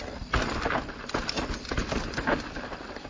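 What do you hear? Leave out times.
Mountain bike ridden down a rough downhill track: a continuous rush of tyres and air, with dense, irregular clattering and knocks as the bike rattles over the bumps.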